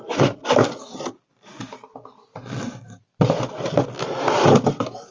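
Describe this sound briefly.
Cardboard shipping box and long inner cardboard boxes being unpacked by hand: flaps pulled open and cardboard scraping and rubbing in irregular bursts with short pauses, and a few sharp knocks.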